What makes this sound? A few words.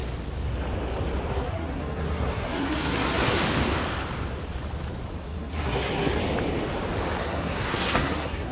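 ocean waves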